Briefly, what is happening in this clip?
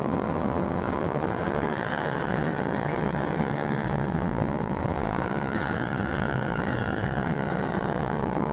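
Rental go-kart driven at racing speed, heard from the driver's helmet: a steady running noise with a motor note that rises and falls with speed through the corners. Short tyre squeals come as the karts slide through the bends.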